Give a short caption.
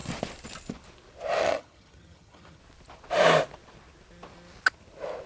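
Young horse moving loose on sand: soft, scattered hoofbeats.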